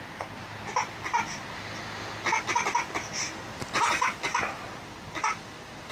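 Toddler crying in a string of short, high-pitched cries, most of them bunched from about two and a half to four and a half seconds in.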